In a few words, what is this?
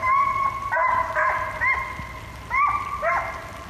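dog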